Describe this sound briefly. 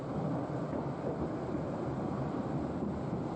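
Manyosen low-floor light-rail tram running along street track.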